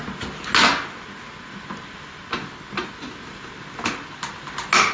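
Plastic parts of a Play-Doh toy dessert press clicking and tapping as it is handled and its top is flipped open. There are a few sharp clicks, the loudest about a second in and near the end, with softer taps between.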